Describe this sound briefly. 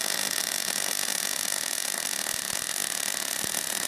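Deca Decastar 150E MIG welder's arc burning under shielding gas.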